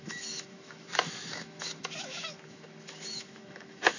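Cordless drill run in several short bursts on the screws of a wooden cement-block mold, with sharp clicks of the bit and screws; the loudest click comes about a second in.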